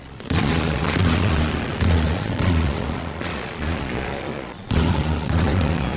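Basketball bouncing on a hardwood court during play, a few irregular thumps that echo in a large sports hall.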